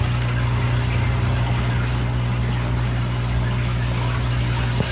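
Aquarium water bubbling and trickling from its aeration, as a steady hiss over a low steady hum. A single sharp click sounds near the end.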